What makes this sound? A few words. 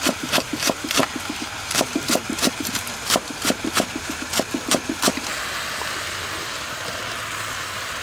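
chopping and frying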